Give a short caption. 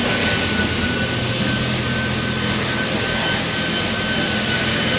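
Chevy full-size SUV's V8 idling steadily through a freshly installed aftermarket muffler exhaust, a constant low drone with no revving.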